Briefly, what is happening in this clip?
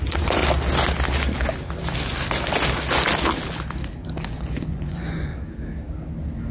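Footsteps crunching through dry fallen leaves and brush on a forest floor, with scattered sharp snaps of twigs and branches.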